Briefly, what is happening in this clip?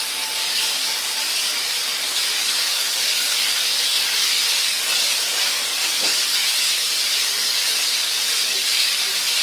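Sliced pork sizzling in hot oil in a wok, a loud, even hiss.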